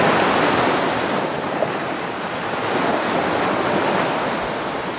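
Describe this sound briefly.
Sea surf breaking on a sandy beach.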